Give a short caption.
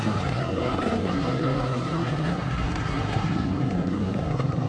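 Supermoto race bike engines.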